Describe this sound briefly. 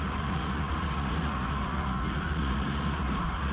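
Kawasaki KX250F motocross bike's single-cylinder four-stroke engine running loud and steady, heard from on board the bike while racing.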